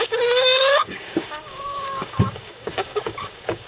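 Chickens in a run calling: one drawn-out, slightly rising hen call in the first second, then a fainter call about two seconds in, with a short knock just after it.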